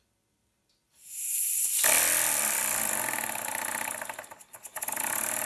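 Small single-cylinder PM Research No. 2 model steam engine running on compressed air for its first run. A hiss of air comes on about a second in, then the engine picks up speed with a fast, even beat of exhaust puffs. It falters briefly about four and a half seconds in and picks up again.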